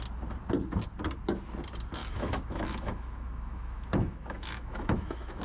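Irregular clicks and knocks of a hand tool and metal parts being handled under a pickup truck's raised hood, the sharpest knock about four seconds in, over a steady low hum.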